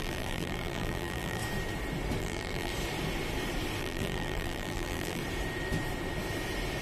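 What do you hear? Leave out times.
Automatic sachet cartoning machine running.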